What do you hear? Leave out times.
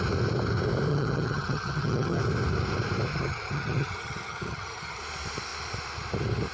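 Valtra T151's 6.6-litre six-cylinder diesel engine running steadily.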